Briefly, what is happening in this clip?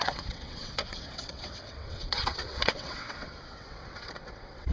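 Skateboard wheels rolling over concrete, with a few sharp clacks early on.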